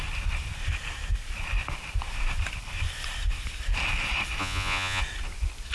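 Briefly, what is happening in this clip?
A mountain bike's chain being handled and put back on, with scattered metallic clicks and rattles, over wind rumbling and rubbing on a chest-mounted camera's microphone.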